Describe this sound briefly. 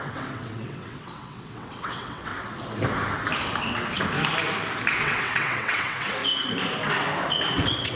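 Table tennis ball clicking off bats and table in a rally.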